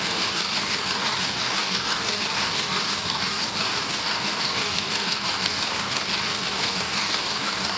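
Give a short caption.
Vibration test machine running steadily, shaking a taxi roof LED display sign, with a fast, even buzz throughout.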